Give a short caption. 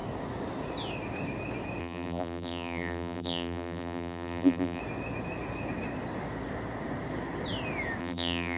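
Wild birds singing: several downward-sliding whistled notes and a couple of buzzy trills over a faint outdoor hiss.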